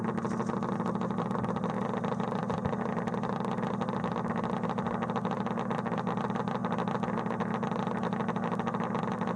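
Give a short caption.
Snowmobile engine idling steadily close by, an even engine note that holds the same speed throughout.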